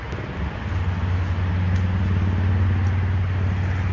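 A motor vehicle engine running nearby: a steady low hum that grows louder about a second in and holds. A couple of faint clicks from pruning shears snipping pepper stems.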